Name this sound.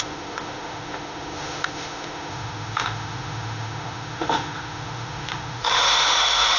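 drill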